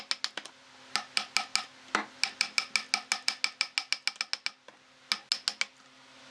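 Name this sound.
chisel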